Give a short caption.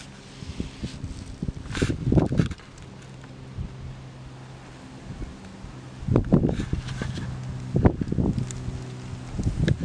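Outdoor field sound after a moment of silence: a steady low hum with several loud rustling bumps on the microphone.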